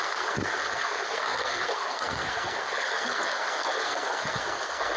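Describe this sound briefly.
Shallow river rushing over a riffle, a steady hiss of running water.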